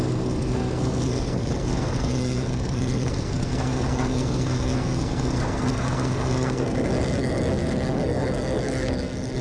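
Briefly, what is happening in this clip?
Motorcycle engine running at road speed with heavy wind rush.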